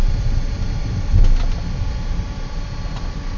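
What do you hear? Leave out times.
Avro RJ100 taxiing after landing, its four turbofans at idle.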